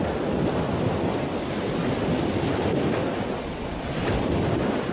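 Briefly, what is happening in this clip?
Waves washing in and drawing back.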